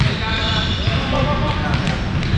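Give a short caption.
Volleyball play on a hardwood gym floor: the ball being struck and bouncing several times.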